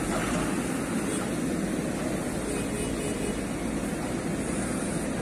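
Heavy diesel engines of a bogged-down Tata dump truck and a JCB backhoe loader running steadily with a deep, even drone.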